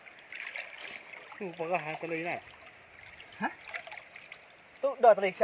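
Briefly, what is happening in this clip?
Short bursts of men's talk over a steady faint hiss of river water lapping and splashing around people standing in it.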